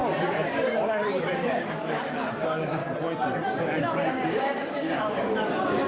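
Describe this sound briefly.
Crowd chatter: many people talking at once in a room, with overlapping conversations at a steady level and no single voice clear enough to follow.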